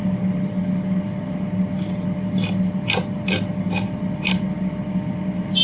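Steady low hum with five sharp clicks, about two a second, in the middle, and a short high-pitched squeak near the end.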